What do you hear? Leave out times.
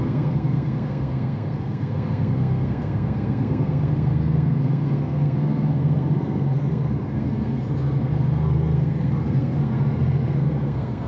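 Mercedes-Benz Citaro city bus under way, heard from inside the passenger cabin: a steady engine drone with road noise.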